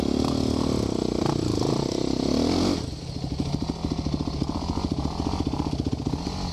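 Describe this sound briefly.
Sport ATV engine that falls quiet briefly.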